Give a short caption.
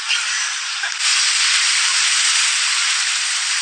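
Rushing white water of a river rapid around an inflatable raft, with a couple of brief knocks, likely paddles against the raft.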